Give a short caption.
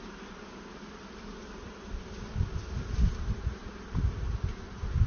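Honeybees humming steadily on a brood frame held up from an open hive.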